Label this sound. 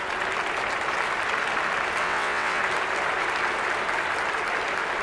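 crowd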